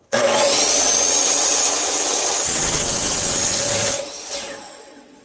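DeWalt compound miter saw with a metal-cutting blade spinning up with a rising whine, then cutting through aluminium angle stock, the noise growing harsher from about halfway. Just past four seconds the motor is switched off and the blade spins down with a falling whine that fades away.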